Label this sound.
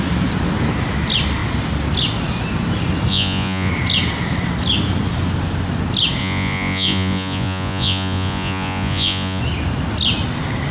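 bird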